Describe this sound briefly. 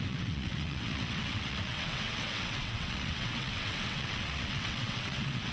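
Torrential rain pouring down in a steady loud hiss, under a continuous deep rumble of rolling thunder that swells and eases without any sharp crack.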